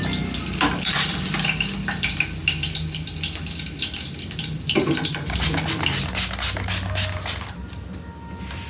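Fish frying in a pan of hot oil, sizzling, as pieces are lifted out with tongs into a wire strainer, with oil dripping and light clicks of metal utensils.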